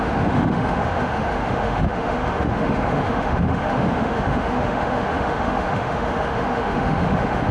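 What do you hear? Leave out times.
A steady engine drone like heavy machinery idling.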